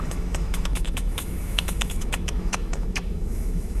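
Typing on a computer keyboard: a quick, irregular run of light key clicks that stops about three seconds in, over faint room hum.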